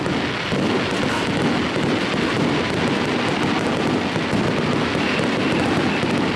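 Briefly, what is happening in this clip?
Fireworks bursting overhead in a dense, unbroken barrage of bangs and crackling.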